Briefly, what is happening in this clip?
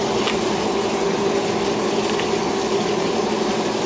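Cajun seafood boil broth boiling in a wok on a gas burner: a steady bubbling hiss with a low hum underneath, with a few light taps of a utensil in the pan.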